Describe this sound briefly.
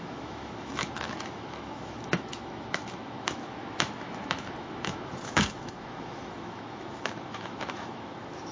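Scattered light taps and clicks of a feathered cat-teaser toy on a wand slapping the tatami and being batted by a cat.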